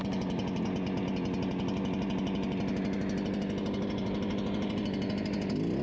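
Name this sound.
leaf blower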